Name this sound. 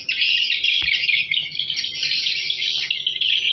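birds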